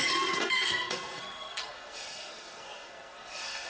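A crash of things being knocked about, followed by a clear ringing tone that holds, then slides down in pitch and stops just under two seconds in. After it come a man's heavy breaths.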